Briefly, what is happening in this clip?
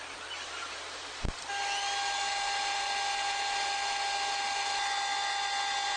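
Optimum mini lathe running with a steady high whine.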